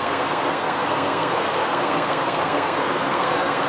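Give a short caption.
Steady rushing and churning of water surging into a canal lock chamber as it floods.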